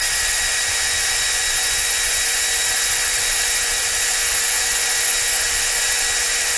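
Ingco 76 Nm 20V cordless drill running free in second gear, a steady high whine at about 1,925 rpm during a top-speed test, stopping near the end.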